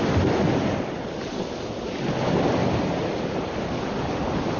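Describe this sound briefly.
Ocean surf.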